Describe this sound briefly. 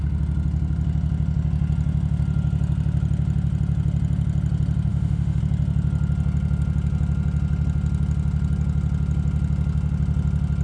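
Farm tractor engine idling steadily at an even speed.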